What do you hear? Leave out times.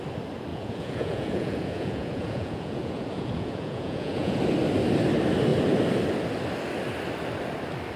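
Sea surf breaking and washing up a gravel beach.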